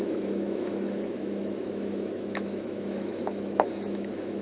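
A steady low hum with a constant droning tone, and three light clicks in the second half.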